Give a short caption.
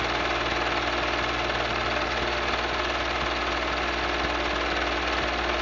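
Super 8 movie projector running with a steady mechanical whir and hum.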